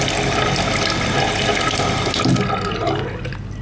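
Bathroom sink tap running, faint, then shut off about two and a half seconds in, the sound trailing away over the next second.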